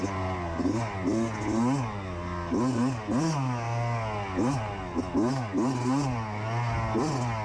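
2023 Kawasaki KX85's two-stroke single-cylinder engine being ridden hard, its pitch rising and falling over and over, about twice a second, as the throttle is worked.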